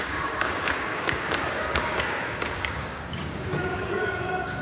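A basketball bouncing on a hardwood gym floor during play: a quick, irregular run of sharp bounces through the first three seconds, thinning out after that.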